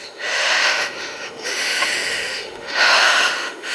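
A person breathing close to the microphone: three long, hissy breaths about a second each.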